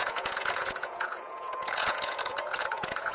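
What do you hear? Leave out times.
Irregular light metallic clicks and taps of an open-end wrench working on fittings inside a Jandy pool heater.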